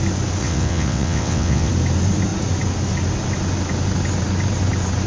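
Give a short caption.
Car cabin noise while driving slowly: a steady low engine and road hum heard from inside the car.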